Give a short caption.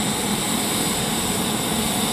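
CV-22 Osprey tiltrotor's turbines running steadily on the ground: an even rushing noise with a steady high whine over it.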